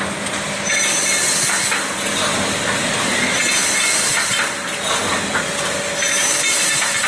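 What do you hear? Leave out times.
Coil-feeding welded wire mesh machine running.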